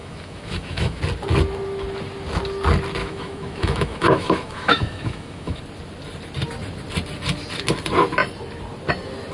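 Kitchen knife cutting fresh pineapple on a plastic cutting board: scattered clicks and taps of the blade through the fruit and onto the board, the loudest about four seconds in.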